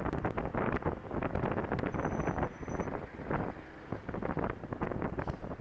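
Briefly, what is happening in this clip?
Wind buffeting the camera's microphone on a moving Honda Dio scooter, over road and engine noise; the buffeting rises and falls in irregular gusts.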